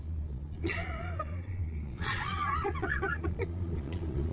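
A man laughing in short, rhythmic chuckles around the middle, with a brief vocal exclamation about a second in, over the steady low road rumble inside the cabin of a moving Tesla Model S.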